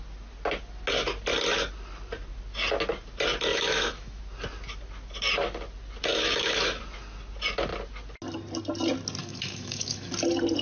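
Small metal bowl clattering and scraping on a wooden floor in short bursts every second or so as a cat paws at it. About eight and a half seconds in, this gives way to a tap running a thin stream of water steadily, with a low hum.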